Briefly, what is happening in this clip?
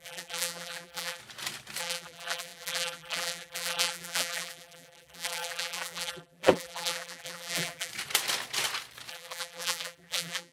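Parchment paper crinkling and rustling as a rolling pin is pushed back and forth over pie dough between two sheets, in repeated irregular strokes.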